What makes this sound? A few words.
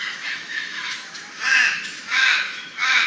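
crow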